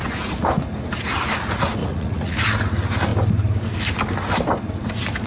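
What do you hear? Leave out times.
Irregular light clicks and scrapes of small objects being handled, over a low steady hum of room noise.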